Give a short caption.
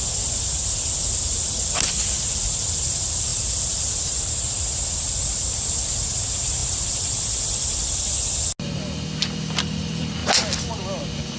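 Golf club strikes on a ball.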